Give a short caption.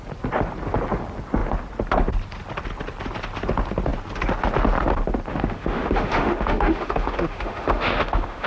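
Galloping horse hoofbeats on a dirt trail: a dense, rapid, irregular clatter that swells and fades several times.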